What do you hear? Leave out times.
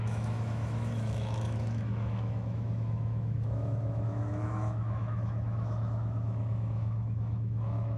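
Drift cars' engines revving hard on track.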